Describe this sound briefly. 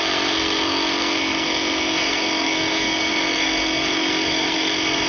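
Bulgarian-made Bulkon hermetic refrigerant compressor.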